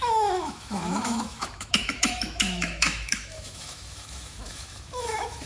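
A baby macaque calling in short cries that slide down in pitch, several near the start and again near the end, with crinkling of a plastic bag in the middle as roasted bananas are taken out of it.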